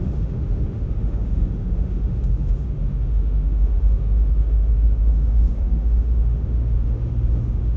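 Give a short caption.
Car driving on a rain-soaked road, heard from inside the cabin: a steady low rumble of engine and road noise.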